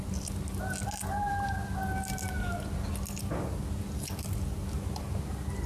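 A rooster crowing once in the background, a drawn-out call of about two seconds, with a fainter call near the end. Light clicks and crackles of eggshell being cracked and peeled off boiled duck eggs run underneath.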